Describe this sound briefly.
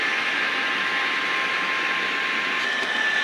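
Model train running on layout track: a steady whine from the locomotive motors and gears, with wheels rolling and clicking over the rails.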